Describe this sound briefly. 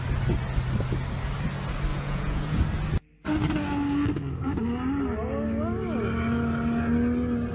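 Loud rushing floodwater with voices calling over it. After a sudden cut, a 4x4's engine runs hard at steady high revs as it climbs a sand dune.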